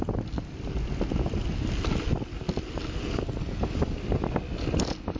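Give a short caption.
Bicycle ride heard from a handlebar-mounted camera: a steady low rumble of wind and ride vibration, with frequent knocks and rattles as the bike goes over bumps in the path.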